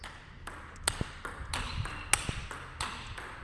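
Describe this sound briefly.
A table tennis rally.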